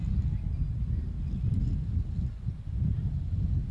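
Low, uneven rumble of a pack of Pure Stock race cars circling the dirt oval at pace speed before the green flag.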